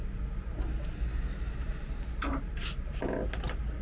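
Screwdriver turning a screw into a plastic charger case, then a few sharp clicks and knocks between about two and a half and three and a half seconds in as the tool and case are handled, over a steady low hum.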